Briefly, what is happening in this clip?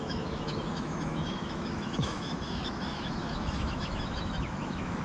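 Birds chirping in a quick run of short, high notes over steady outdoor background noise.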